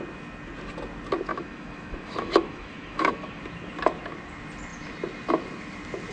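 Hands fitting a small wireless camera and its cable inside a wooden birdhouse: a series of irregular light knocks and clicks, five or six in a few seconds.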